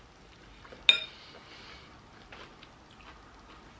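A metal fork clinks sharply once against a ceramic bowl about a second in, with a brief ring. Around it come a few fainter clicks of the fork among the pasta salad.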